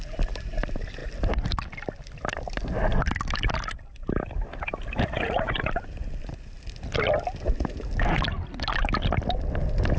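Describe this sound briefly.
Seawater sloshing and gurgling around an action camera's waterproof housing as it moves at and below the surface, with a steady low rumble and irregular splashy surges.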